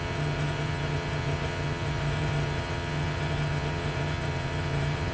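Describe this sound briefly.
Steady electrical mains hum in the sound system, a low buzz with many evenly spaced overtones that never changes.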